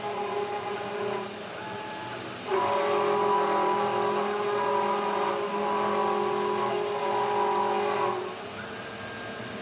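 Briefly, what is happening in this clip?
CNC 3040 router V-carving plywood: the spindle runs while the stepper motors whine through the carving moves.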